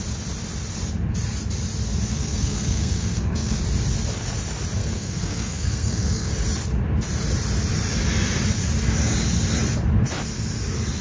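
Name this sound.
spray gun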